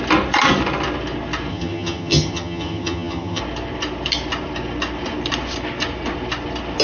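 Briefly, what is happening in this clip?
A toaster oven's dial timer ticking steadily, with a few sharp clanks of metal tongs against the baking tray and a plate.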